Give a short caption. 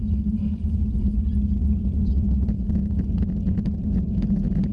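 Wind rumble on the microphone of a GoPro riding on a bicycle, with tyre noise on a wet road and frequent rattling clicks from the bumpy ride.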